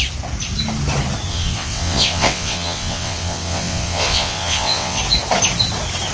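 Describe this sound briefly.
Scattered short, high animal chirps over a low steady background hum, with a few sharp clicks.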